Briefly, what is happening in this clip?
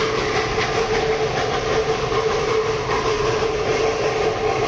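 Narrow-gauge steam train running, heard from a passenger carriage, with the steady clatter of its wheels on the rails.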